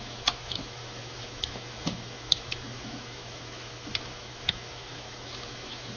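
Light, irregular plastic clicks and snaps as rubber bands are looped and pulled over the pegs of a plastic Rainbow Loom with a hook, about ten over a few seconds, over a steady low hum.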